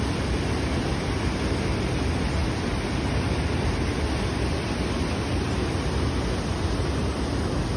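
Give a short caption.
Stream water pouring over a low concrete weir and rushing down a concrete channel: a loud, steady rush of water, the stream running full after rain.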